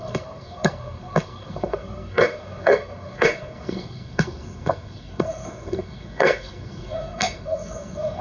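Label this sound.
plastic cup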